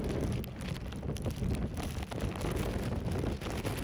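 Boeing 747-400 freighter's four turbofan engines rumbling as it lands on a wet runway, with strong wind buffeting the microphone.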